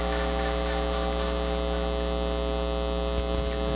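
Steady, low-level electrical mains hum: a constant buzz with a ladder of evenly spaced overtones. It is electrical noise in the audio feed, heard in the gap after the video's soundtrack ends.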